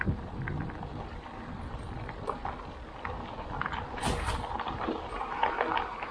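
Electric mountain bike riding over a rough trail: irregular knocks and rattles from the bike over stones and roots, with wind rumbling on the action camera's microphone. A brief hissing rush comes about four seconds in.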